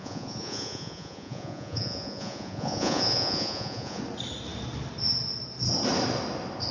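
Racketball rally: the ball struck by rackets and hitting the court walls, with the loudest hits about two and a half and five and a half seconds in, and sports shoes squeaking sharply on the sprung wooden floor many times over.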